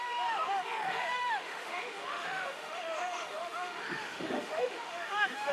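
Several people talking at once, with overlapping voices and no one clear speaker.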